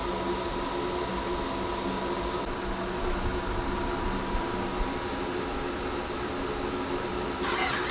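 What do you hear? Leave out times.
Yamaha R1M's crossplane inline-four running on a chassis dyno, cutting in suddenly and holding a steady note.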